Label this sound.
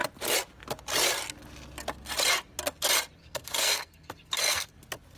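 hand scraper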